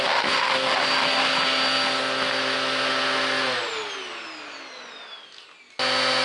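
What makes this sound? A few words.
vacuum cleaner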